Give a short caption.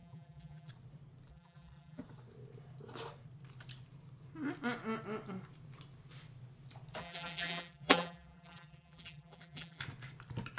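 Close-up eating sounds of king crab legs: chewing and wet mouth sounds with scattered clicks and crunches as the shell is picked apart.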